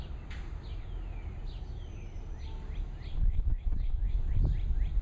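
A bird calls again and again with short chirps that slide down in pitch, over a low, uneven rumble outdoors that grows louder a little past halfway.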